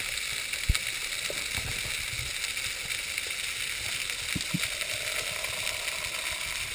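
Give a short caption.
Water noise heard on a camera submerged during a freedive.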